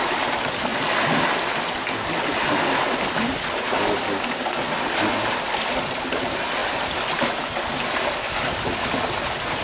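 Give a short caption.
Steady outdoor rush of wind and choppy lake water, an even hiss without a clear tone.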